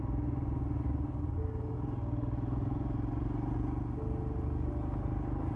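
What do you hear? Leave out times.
Motorcycle engine running steadily at low speed while riding slowly over a rough, wet dirt track.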